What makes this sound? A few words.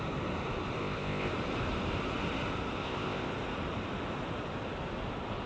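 ocean waves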